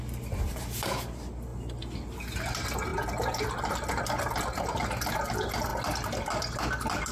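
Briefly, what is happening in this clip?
A few knocks.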